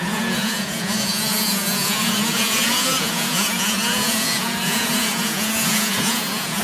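A pack of 1/5-scale GT radio-controlled cars racing, their small two-stroke petrol engines buzzing together as one dense, overlapping sound, the many pitches wavering up and down as the cars accelerate and lift off.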